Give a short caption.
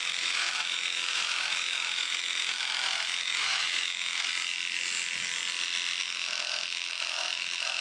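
Electric dog-grooming clippers running with a steady high buzz as they shave through a dog's matted coat.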